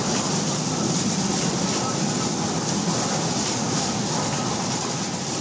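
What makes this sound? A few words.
light rail train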